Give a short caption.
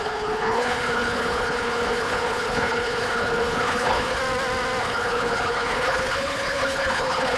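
Brushless motors (DYS 1306 3100kv) spinning GemFan 4045 props on a micro racing quadcopter in flight, heard from its onboard camera.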